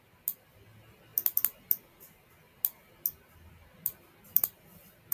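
Computer mouse clicking a dozen or so times at uneven intervals, some clicks in quick pairs or runs, while an image is dragged, resized and rotated in design software.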